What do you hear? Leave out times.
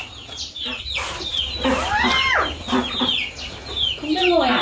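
Chickens clucking over a constant high, rapid peeping chatter, with scattered sharp knocks.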